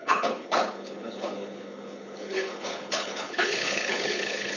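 Industrial lockstitch sewing machine: a few clicks and knocks, then about three and a half seconds in the machine starts and runs steadily with a high whine, freshly refilled with oil.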